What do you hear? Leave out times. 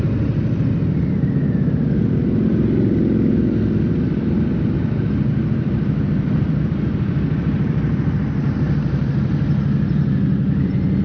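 Harley-Davidson motorcycle's V-twin engine running steadily while riding in a group, heard from the bike itself, with road and wind noise underneath.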